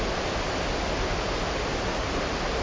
Thames Path, Reading, UK - Caversham Wier
A meditation by Caversham Weir (spaced pair of Sennheiser 8020s and SD MixPre 6).
6 September 2017, 12:30